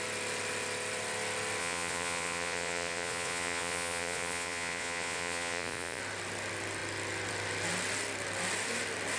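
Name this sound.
model engine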